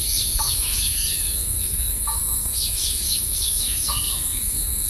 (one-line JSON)
{"title": "Beitou, Taipei - Morning in the park", "date": "2012-06-22 06:37:00", "description": "Morning in the park, Sony PCM D50 + Soundman OKM II", "latitude": "25.14", "longitude": "121.48", "altitude": "32", "timezone": "Asia/Taipei"}